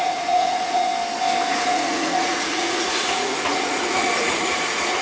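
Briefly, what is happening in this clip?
Enoden electric train passing through a level crossing.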